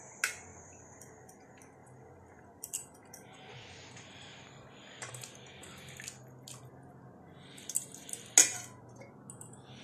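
A metal spatula clinks and scrapes against a steel bowl and a metal kadai as fried paneer cubes and their soaking water are tipped into thick gravy, with soft splashing and squelching. The sharp clinks come at scattered moments, the loudest about eight and a half seconds in.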